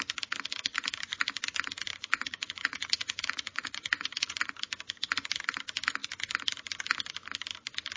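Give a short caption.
Continuous fast typing on a Matrix Lab Navi mechanical keyboard with Cherry Hyperglide MX Black linear switches, GMK keycaps, a full aluminium plate and no foam: a dense stream of key clacks.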